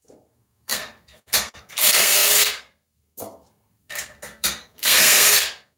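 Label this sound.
impact driver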